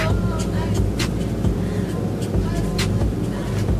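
Short, irregular scratches of a pen writing on paper, one or two a second, over a steady low rumble and hum.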